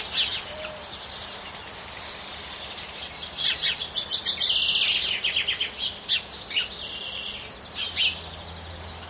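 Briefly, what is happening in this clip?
Small songbirds singing and calling.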